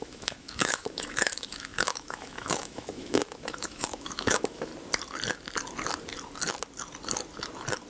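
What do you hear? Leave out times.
Close-miked biting and chewing of spicy marinated raw crab (yangnyeom gejang): a dense stream of small crunches and crackles as the thin, brittle shells break and the meat is chewed.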